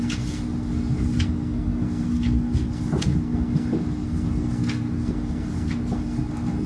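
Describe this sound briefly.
Inside a Koleje Śląskie PESA Elf electric multiple unit under way: a steady rumble of wheels on rails with a steady hum from the traction equipment, and many sharp clicks as the wheels run over the track through the station's points and joints.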